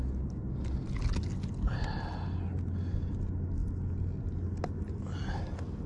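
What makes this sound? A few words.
rumble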